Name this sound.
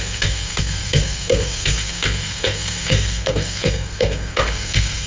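mortar and pestle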